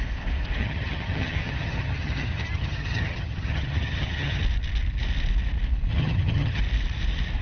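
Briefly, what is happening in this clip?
Loud, steady wind buffeting on the microphone over the rush of water and chop along the hull of a sailboat under way.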